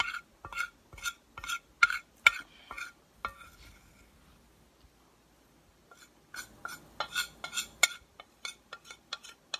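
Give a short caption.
Eating cornstarch chunks from a plate with a spoon.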